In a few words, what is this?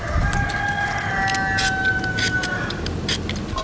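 rooster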